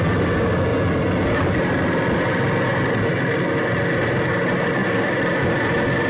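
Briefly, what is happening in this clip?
Motorcycle engine running on the move, heard together with heavy wind rush on the microphone, loud and steady, with a faint whine that edges slowly upward in pitch.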